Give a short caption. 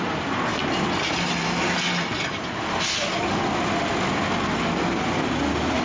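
Heil 7000 automated side-loader garbage truck at work. Its diesel engine revs up and down in two long swells as the hydraulic arm cycles a cart, and there are several short air-brake hisses as the truck stops and moves on.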